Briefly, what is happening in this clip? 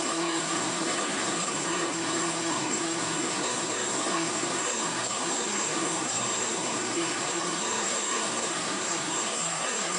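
CNC milling machine spindle running while an end mill cuts a metal workpiece: a steady whir and hiss with several high, level tones.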